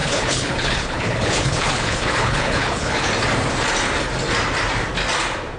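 Chamberlain PD222 garage door opener driving the door down, the motor and drive running while the door pops and jerks along its track, until it stops about five and a half seconds in. The popping and jerking come from a door that needs lubrication and adjustment.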